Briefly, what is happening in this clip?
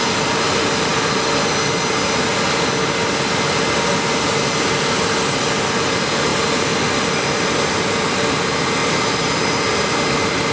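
Bombardier Challenger (CL60) business jet's twin rear-mounted turbofan engines running steadily while it taxis: a constant high whine over a broad rushing sound.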